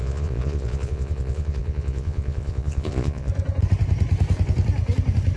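Small off-road vehicle's engine running at low speed, a steady low putter pulsing several times a second, with a brief clatter about two and a half seconds in.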